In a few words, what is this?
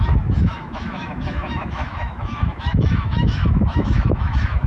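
goose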